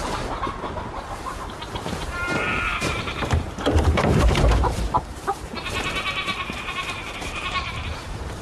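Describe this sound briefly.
Chickens clucking and squawking in several drawn-out calls, with hay rustling as it is stuffed into their shelter.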